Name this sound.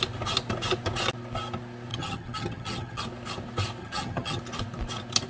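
mandoline slicer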